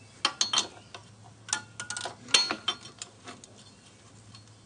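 Pliers clicking and clinking against the steel hardware of a drum brake as the brake shoe springs are worked loose: a string of sharp metal clicks, some with a brief ring, bunched in the first three and a half seconds.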